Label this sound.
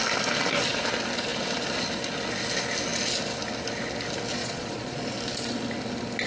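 frying eggs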